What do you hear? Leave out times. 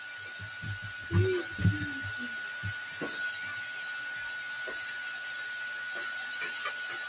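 Soft knocks and thumps from cardstock and a clip-lid plastic box of powder being handled on a craft mat.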